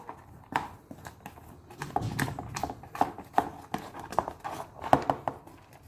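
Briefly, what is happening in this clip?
Irregular clicks, taps and knocks of containers and utensils being handled on a countertop.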